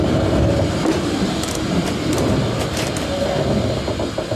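Narrow-gauge (2 ft) train carriage rolling slowly over the track and pointwork: a steady rumble with scattered clicks of the wheels over rail joints.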